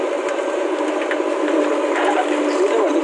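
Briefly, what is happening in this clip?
Diesel engines of a backhoe loader and a tractor running steadily.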